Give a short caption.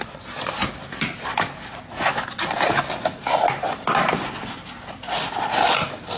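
A small cardboard product box being opened and unpacked by hand, with its inner black foam insert handled.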